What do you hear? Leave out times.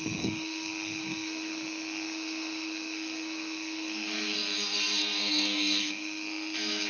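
A handheld rotary tool with a small sanding bit runs with a steady whine while it grinds the guitar's new bone nut.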